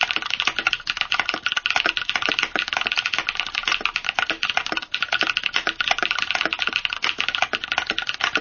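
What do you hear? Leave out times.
Steady, continuous typing on a Freebird 75 custom mechanical keyboard with lubed Aflion Pink Robin switches in an aluminum plate and NicePBT keycaps.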